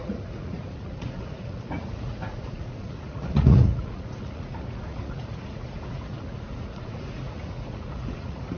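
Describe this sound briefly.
Starch-coated potato chunks deep-frying in a wok of hot oil: a steady, hissing, crackling bubble.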